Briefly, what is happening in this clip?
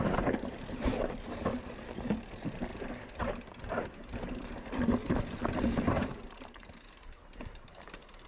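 Mountain bike descending a rough dirt singletrack: tyres rolling over dirt, roots and rocks, with the frame and parts rattling and frequent sharp knocks from the bumps.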